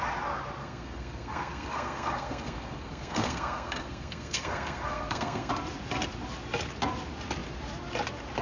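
Fried pork sizzling in a wok. From about three seconds in, a metal ladle clinks and knocks repeatedly against the wok as the pork is stirred and tossed in it.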